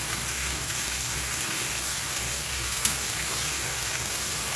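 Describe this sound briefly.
Soy-based sauce boiling hard in a frying pan around rolled pork belly as it reduces: a steady bubbling sizzle with an occasional small pop, over a low hum.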